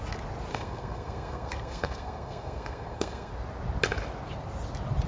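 Pickleball paddles hitting a plastic ball in an irregular rally: sharp pops every half second to a second, some a little ringing, over a steady low rumble.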